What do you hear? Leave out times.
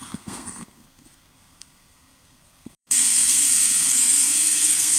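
Plastic dolls and toy parts being handled, with a few clicks and rustles.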